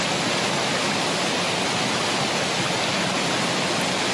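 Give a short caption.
Ariake Falls, a waterfall, sending down an even, unbroken rush of falling water that holds at the same level throughout.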